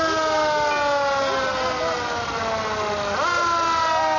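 Ladder fire truck's siren sounding in repeated wind-ups: the pitch is already sliding slowly down at the start, jumps up quickly about three seconds in, then begins sliding down again.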